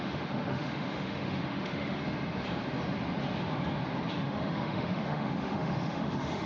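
Moskva-2020 metro train running at speed through a tunnel, heard from inside the car: a steady rush of wheel and tunnel noise.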